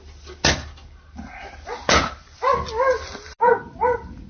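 Two sharp metal knocks from the steel lid of a smoker box being put on, followed by a dog barking four short times.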